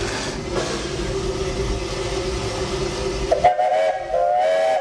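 Steam locomotive's whistle blowing two blasts about three and a half seconds in, the second a little longer, over the steady hiss and rumble of the locomotive.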